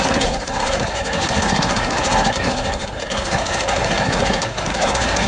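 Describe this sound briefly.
Longarm quilting machine stitching, its needle running at a fast, even stitch rate with a steady hum as it free-motion quilts fill work.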